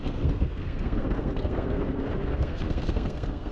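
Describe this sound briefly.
Wind buffeting the camera microphone and tyres rumbling over a trail as a mountain bike is ridden at speed, with scattered knocks and rattles from the bike.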